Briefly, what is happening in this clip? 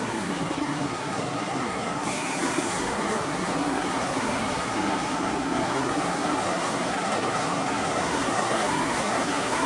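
A Class 43 diesel power car of an InterCity 125 High Speed Train runs under power as the train pulls along the platform, a steady loud engine noise with a droning tone. It fades as the train draws away.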